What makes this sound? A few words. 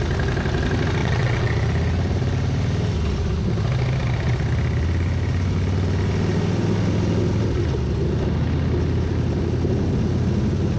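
motorcycle engine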